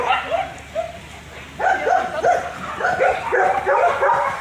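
German Shepherd barking in short, sharp calls: a few in the first second, then a rapid run of about three or four a second from about two seconds in.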